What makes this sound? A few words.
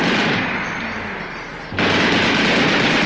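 machine gun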